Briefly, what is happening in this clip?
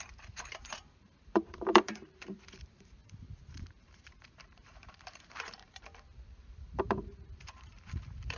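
Small metal tins, a bottle, stones and a steel striker being taken out of a canvas pouch and set down on a wooden table: scattered sharp clinks and knocks with rustling of fabric and handling between them.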